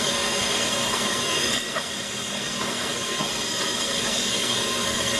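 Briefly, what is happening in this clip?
Drill press running steadily with a 3/16-inch reamer in an aluminium casting, a constant hum with a high whine over it. The level dips slightly a few times.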